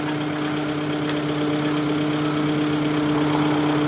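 Mini excavator's diesel engine running at a steady, unchanging pitch as its hydraulics take up a load on the boom, growing slightly louder over the few seconds.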